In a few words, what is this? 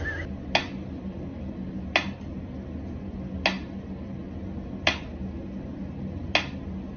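metronome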